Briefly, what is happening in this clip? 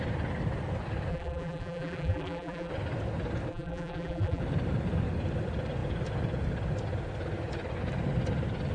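Diesel engine of a passing inland cargo ship running steadily.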